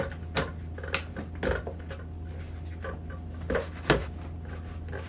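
A few sharp taps and knocks as a fabric-shaded wall sconce is pressed and settled onto adhesive wall hooks, pushed firmly so the hooks stick.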